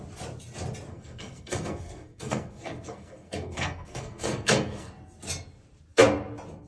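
Stainless steel sauna heater guard scraping and clanking as it is slid down into place over the heater stones, in a string of irregular clicks and scrapes with one sharp clank about six seconds in.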